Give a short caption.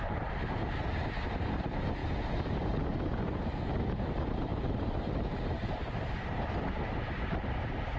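Steady wind rush over the microphone of a camera on a road bike ridden at race speed, with a constant rolling rumble of road noise underneath.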